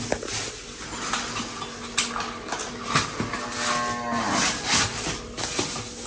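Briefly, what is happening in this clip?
Plastic bubble wrap and packaging crinkling and rustling in irregular bursts as a parcel is unwrapped by hand, with a long cardboard box being handled.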